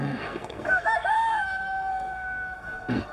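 A rooster crowing once in the distance: one long call that wavers at the start and then holds a steady pitch for about two seconds. A short knock comes near the end.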